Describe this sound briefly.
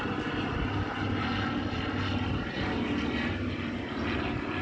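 Propeller-driven aircraft flying over.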